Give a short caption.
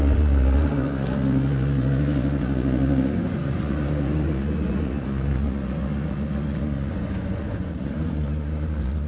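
Toyota 79 Series LandCruiser's engine revving under load, the pitch rising and falling, as the vehicle claws up and out of deep muddy ruts.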